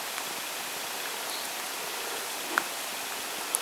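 Steady faint hiss with two faint ticks near the end, fingertip taps on a smartphone's touchscreen keyboard.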